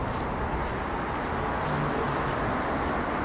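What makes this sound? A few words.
traffic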